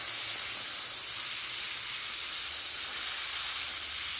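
Water spraying from a garden hose nozzle into a fabric grow bag of soil already pooled with water, a steady hiss that cuts off suddenly near the end as the water is shut off.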